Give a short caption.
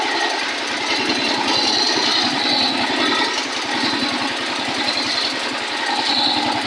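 Boat motor running steadily with water rushing past the hull.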